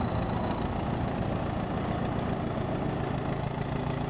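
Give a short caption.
Diesel engine of a ChTZ T-130/T-170-series crawler bulldozer running steadily as it pushes soil with its blade.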